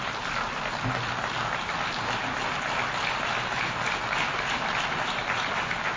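Delegates applauding steadily in a large assembly hall, a dense even patter of many hands clapping.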